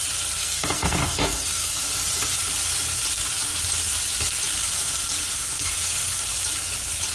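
Tomato wedges sizzling as they fry in hot lard with minced shallots and garlic in a stainless steel pot, with a steady hiss and the sounds of stirring. A few knocks come about half a second in.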